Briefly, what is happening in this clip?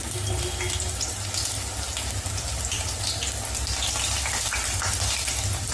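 Coated chicken pieces deep-frying in hot oil in a kadai: a steady sizzle with many crackling pops.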